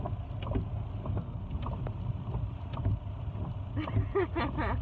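Low, steady rumble of a car cabin with scattered light ticks and knocks, with faint voices about four seconds in.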